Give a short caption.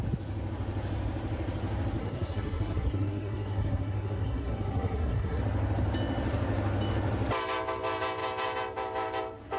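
Kansas City Southern diesel locomotives of a freight train passing close by with a heavy low engine rumble.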